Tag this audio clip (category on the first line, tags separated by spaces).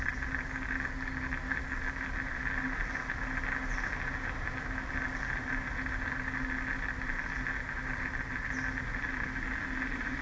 Soundscapes > Nature
nature raspberry-pi sound-installation phenological-recording